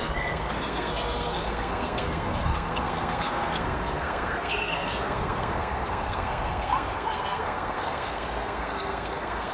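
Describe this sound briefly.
Wild birds chirping and whistling with short sweeping notes, with two brief rapid trills, over a steady outdoor hiss and rumble picked up by a nest-cam microphone.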